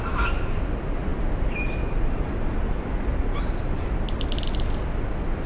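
Small birds calling in the bush over a steady low hiss. There is a short call near the start, a thin high note about one and a half seconds in, and a fast dry trill of about half a dozen ticks around four seconds in.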